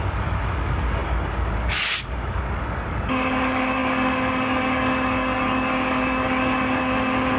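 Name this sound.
rail train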